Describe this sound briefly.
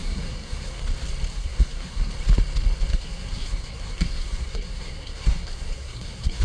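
A 180cc Chinese-built quad bike's engine running as it rides over a rough dirt track, with a low rumble and many small jolts.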